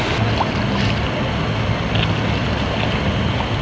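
Boat engine running with a steady low drone, under wind buffeting the microphone.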